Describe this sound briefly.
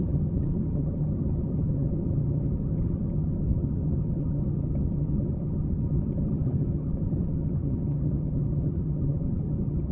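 Airliner's jet engines running steadily, heard from inside the passenger cabin as a constant low rumble with a steady hum over it, while the plane rolls along the runway.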